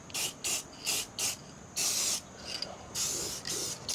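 Aerosol spray can of paint hissing in a series of short bursts, about eight of them, as the fresh welds on a truck frame are coated to keep them from rusting.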